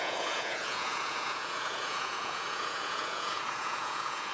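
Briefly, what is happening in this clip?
Propane torch flame burning with a steady rushing hiss while it heats copper pipe and fittings for soldering; the tone of the rush shifts slowly up and down.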